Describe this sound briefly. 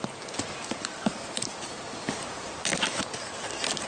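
A cardboard shipping box being cut open with a knife: the blade scraping and slicing through packing tape, with cardboard flaps rustling and creasing as they are pulled open, in a string of sharp scrapes and clicks.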